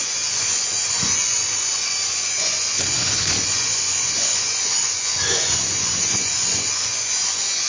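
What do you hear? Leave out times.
Electric hand mixer running steadily, its wire beaters whisking a thick butter, sugar and egg-yolk batter in a bowl, with a few soft knocks along the way.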